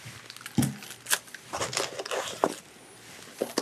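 Cardboard product box being opened and its packaging handled: faint, scattered rustles and light clicks, with a sharper click at the very start.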